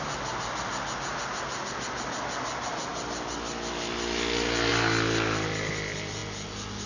Donghe Township, Taitung County - Cicadas and Traffic Sound
Traffic Sound, Cicadas sound
Zoom H2n MS +XY